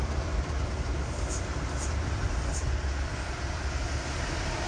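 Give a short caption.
Steady low drone of a truck's engine and road noise heard inside the cab while driving.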